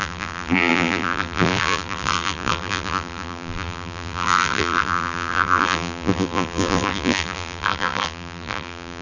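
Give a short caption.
Plastic gift cards scraping and flexing along the seams of a 2008 Honda Civic master power-window switch's plastic housing. Irregular small clicks and snaps come as the cover's plastic clips are worked loose.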